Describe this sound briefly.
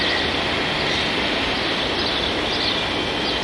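Outdoor background noise with scattered short high chirps.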